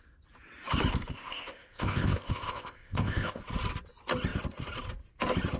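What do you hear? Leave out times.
Small engine of an old 900-watt generator being pull-started with the choke closed.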